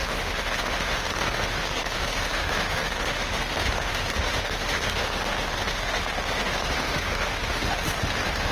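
Heavy rain falling on a small budget tent, heard from inside: a steady, dense patter of drops on the tent fabric.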